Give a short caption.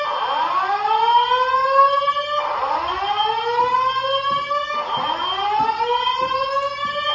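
Fire alarm voice-evacuation speakers on a Simplex 4100ES system sounding the whoop tone.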